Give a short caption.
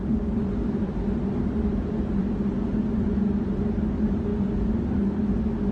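Paint spray booth ventilation running: a steady low hum of moving air and fans.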